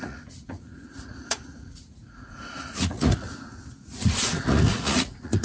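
Scattered clicks and dull knocks of a gloved hand working at a car transmission's drain plug underneath the car, with a louder knock about three seconds in and a cluster of knocks a little past four seconds.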